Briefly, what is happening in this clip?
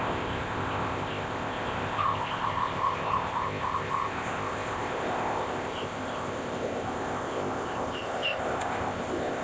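Spotted dove cooing.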